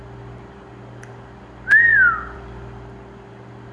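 A single short whistle-like tone about two seconds in, starting with a click, rising briefly and then gliding down in pitch over about half a second, over a steady low hum.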